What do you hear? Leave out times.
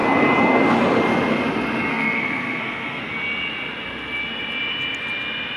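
Avro Vulcan B.2's Rolls-Royce Olympus turbojets running on the ground during an engine run: a steady jet roar with whining tones that climb slowly in pitch.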